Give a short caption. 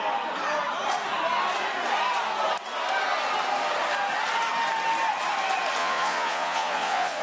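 Crowd of spectators shouting and cheering, many voices overlapping steadily.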